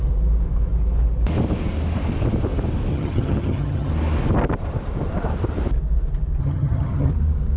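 Car driving, its engine a steady low rumble with wind buffeting the microphone. About one and a half seconds in, a loud rush of noise starts abruptly and cuts off about four seconds later.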